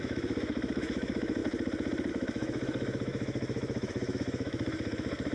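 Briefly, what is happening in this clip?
Enduro motorcycle engine running at low trail speed.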